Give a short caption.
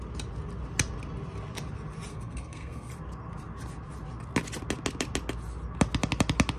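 Handling noise from a plastic toy capsule and its card tag and paper leaflet being turned over and unfolded. It comes as runs of sharp clicks and crackles.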